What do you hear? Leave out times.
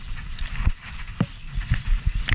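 Giant Anthem SX full-suspension mountain bike descending a rough dirt trail: a steady low rumble from the tyres, with frequent sharp clacks and knocks as the bike rattles over bumps.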